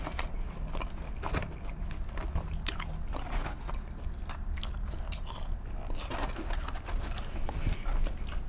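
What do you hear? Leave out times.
Two people chewing and biting into breaded fried chicken fingers, fries and toast, close to the microphone, with many short crunchy bites.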